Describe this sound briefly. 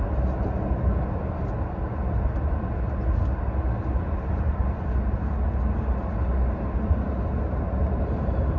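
Steady low mechanical hum with a constant background wash, broken by a few faint clicks.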